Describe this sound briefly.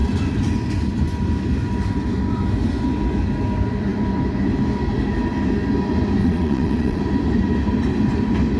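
Freight train of tank cars and covered hopper cars rolling past at speed: a steady rumble of steel wheels on the rails, with a thin steady high tone over it.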